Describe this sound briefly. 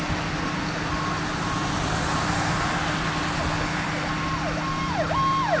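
Ambulance siren.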